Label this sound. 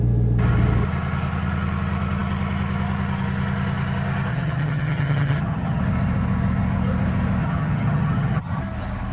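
car engine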